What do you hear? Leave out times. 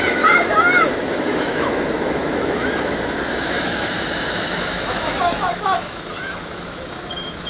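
High-pitched shouts and calls from players and spectators over a steady crowd murmur. The shouts come in three short bursts.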